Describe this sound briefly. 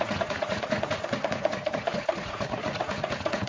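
Wire balloon whisk beating a runny batter of eggs, sugar and oil in a plastic bowl by hand: a fast, steady clatter of whisk strokes against the bowl.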